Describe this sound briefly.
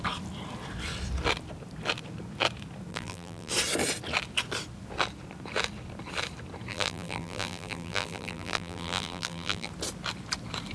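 Close-miked chewing and wet mouth sounds of someone eating a large mouthful of bibimbap, full of quick clicks and smacks. A wooden spoon scrapes and taps against the cast-iron cauldron lid serving as the plate.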